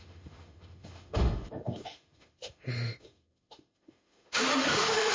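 A pickup truck's engine is cranked and starts about four seconds in, then settles into a steady idle. A thump comes earlier, about a second in.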